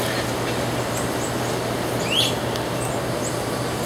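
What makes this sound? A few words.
locomotive engine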